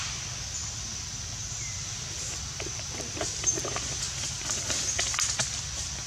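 Outdoor ambience: a steady high-pitched hiss over a low rumble, with a few short sharp clicks and taps in the second half, the loudest a little after five seconds in.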